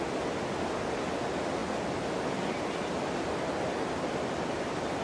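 Steady rushing of a flowing river, an even hiss of running water with no breaks.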